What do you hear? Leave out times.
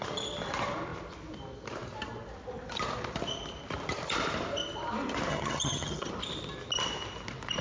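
Badminton rally on a wooden sports-hall court.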